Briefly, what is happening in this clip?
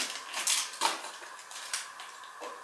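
Small clear plastic bag of Playmobil parts crinkling and being opened by hand, with small plastic toy pieces clicking against each other.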